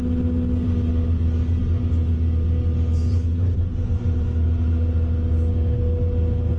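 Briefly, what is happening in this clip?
Volvo EC700CL excavator's diesel engine running steadily under working load, heard from inside the cab, with a higher whine that swells and fades several times as the boom, arm and bucket are worked.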